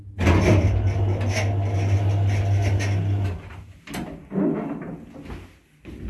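Lift's powered sliding cabin doors opening with a steady motor hum and rattle on arrival at a floor, then a few clunks as the hinged metal landing door is pushed open by hand.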